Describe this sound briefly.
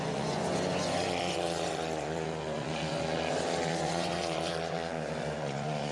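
Solo sand-track racing motorcycle's single-cylinder methanol engine running hard as it laps the track, its note rising and falling slightly as the rider goes through the bend and down the straight.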